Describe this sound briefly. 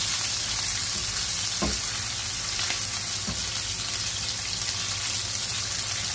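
Shrimp sizzling in oil in a nonstick frying pan, steady throughout, with a few sharp clicks and scrapes of a spatula stirring them. A steady low hum runs underneath.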